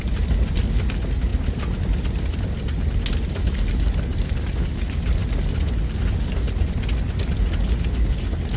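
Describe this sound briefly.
Fire burning in a fireplace: a steady low rumble of flames with a few sparse, faint crackles.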